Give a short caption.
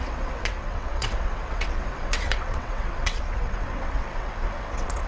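Close-miked chewing of chowmein noodles, with irregular sharp clicks and a metal spoon scraping and tapping a ceramic plate, over a steady low hum.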